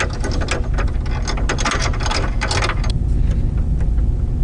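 Quick light clicks and taps of a plastic emblem and its small brackets being handled and pushed into a plastic honeycomb grille insert by hand, stopping about three seconds in.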